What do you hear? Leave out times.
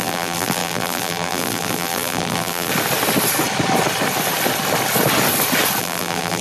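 Wood lathe running while a hand-held turning tool cuts into a spinning wooden cup blank: a steady hiss of the cut, with a few sharp ticks.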